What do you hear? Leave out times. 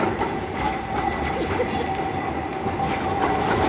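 Tram wheels squealing on a tight curve of the track.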